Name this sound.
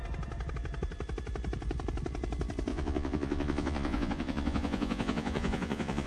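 helicopter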